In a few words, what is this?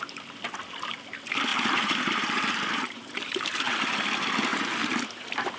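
running water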